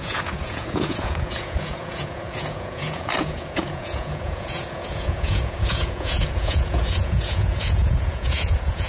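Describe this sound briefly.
Hoes chopping and scraping through grass and soil: many quick, irregular strikes and scrapes. Low rumbles come and go.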